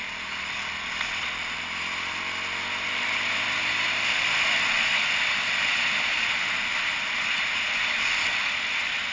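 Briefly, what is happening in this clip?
BaltMotors BM Motard 200 supermoto's single-cylinder engine under way on the road, its revs rising and falling again and again as it is ridden through the gears.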